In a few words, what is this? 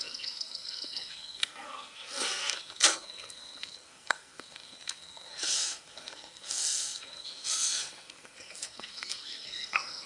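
insects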